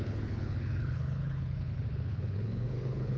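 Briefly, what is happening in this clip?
Polaris Sportsman 850 XP ATV engine running under throttle as the quad pulls away.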